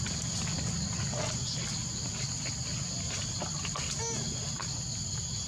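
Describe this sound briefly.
Steady high-pitched insect chorus of crickets or cicadas droning in several layers over a low rumble, with a few brief squeaks a handful of times.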